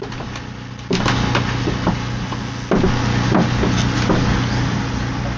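Irregular knocks and taps against the glass of a terrapin tank, two of them louder about two and a half and three seconds in, over a steady low hum.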